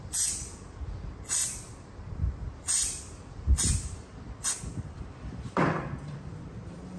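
Aerosol spray grease hissing in about six short bursts, roughly a second apart, as it is sprayed into the hollow handle of a badminton racket. The grease is meant to silence a ticking rattle from the cracked wooden core and glue inside the handle.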